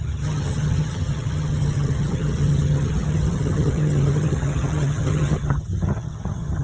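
A vehicle engine running with a low, steady hum over the wash of floodwater as trucks drive through a flooded street. A few short knocks come near the end.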